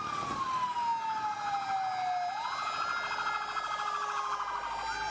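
Several fire engine sirens wailing together. The loudest climbs quickly and then falls slowly over about three seconds, twice, and other sirens overlap it with fainter wails and a fast warble.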